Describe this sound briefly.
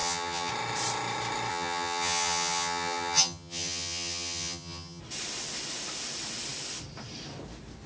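An airbrush spraying paint in short hissing bursts over the steady hum of its air compressor.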